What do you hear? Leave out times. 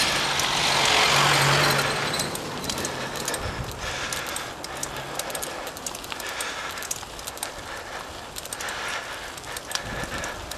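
Mountain bike riding over a dirt forest track: tyres crunching on the gravelly surface with many small rattles and clicks.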